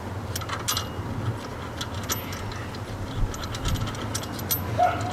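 Irregular light metallic clicks and taps as the 1KZ-TE's camshaft timing pulley is seated and its nut is threaded on by hand. The sharpest clicks come just after the start and about half a second in.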